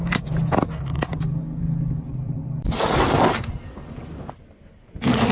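A car tyre rolling over and crushing vegetables: a few sharp cracks as the stalks snap about half a second in, then a wet crunch as a corn cob is squashed, and another crunch near the end. A low steady hum runs under the first half.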